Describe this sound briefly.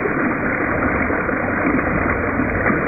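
Waterfall running, a steady rush of falling water.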